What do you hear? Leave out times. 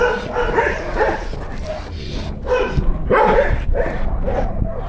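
Dogs barking on and off, in short repeated barks.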